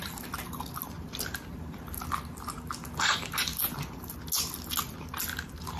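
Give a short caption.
Close-miked eating.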